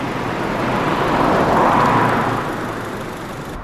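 A rush of road traffic noise that swells to a peak about two seconds in and then fades away, like a car going by, dropping off just before the end.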